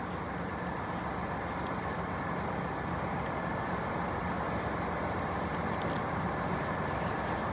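Steady rumble of road traffic and vehicle noise with a low hum, growing slightly louder.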